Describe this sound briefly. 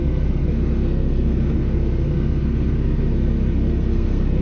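Truck engine idling steadily, heard from inside the cab.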